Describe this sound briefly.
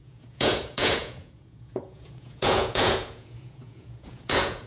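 Hammer striking a steel cold chisel set in a cement mortar joint between flagstones. There are sharp ringing blows in twos and threes.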